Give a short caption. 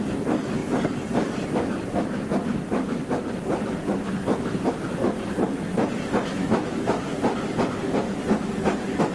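LMS Black Five 4-6-0 steam locomotive working under steam, heard from a carriage it is hauling. Its exhaust beats come in a rapid, even rhythm over the hiss of steam and the clickety-clack of the carriage wheels on the rails.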